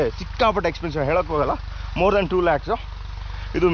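A man talking over a tractor engine running steadily with a low, even drone, the kind of engine that drives a PTO irrigation pump.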